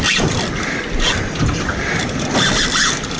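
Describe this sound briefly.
Small boat drifting on the sea: water lapping against the hull and wind on the microphone, with scattered sharp knocks and clicks.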